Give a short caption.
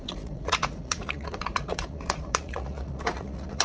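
Aluminium foil takeaway tray being opened: the crimped foil rim crackles and clicks in many small, irregular snaps as it is bent up and the card lid is pried off.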